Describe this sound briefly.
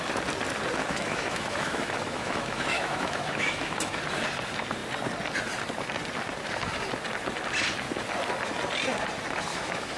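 Many runners' shoes slapping on asphalt as a pack of half-marathon runners streams past, an uneven, continuous patter of footsteps, with scattered voices.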